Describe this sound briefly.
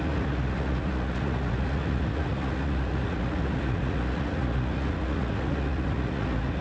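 KiHa 47 diesel railcar's engine idling with the train at a standstill, heard from inside the car: a steady, unchanging low hum.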